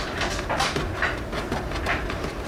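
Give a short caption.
Soft rustling and light clicks of small strips of gaffer tape being handled and pressed down onto foam board, a quick irregular string of little sounds.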